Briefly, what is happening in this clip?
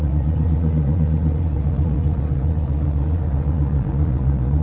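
V8 Pontiac Firebird Trans Am exhaust through Karnage Bandit Series 1 mufflers.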